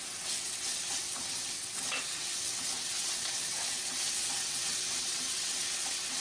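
Ginger-garlic paste dropped into hot oil with sautéed onions in a nonstick kadai: the frying sizzle jumps up at the start and hisses on loudly as a spatula stirs and scrapes the pan.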